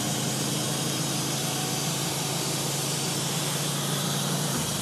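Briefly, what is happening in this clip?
Sawmill running a cut through a large knotty pine log.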